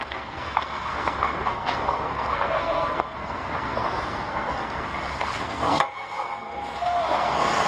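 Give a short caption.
Ice hockey play on an indoor rink: skate blades scraping and carving the ice, with sharp clacks of sticks and puck.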